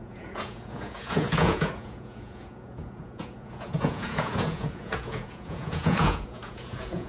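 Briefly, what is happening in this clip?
Cardboard shipping box being opened by hand.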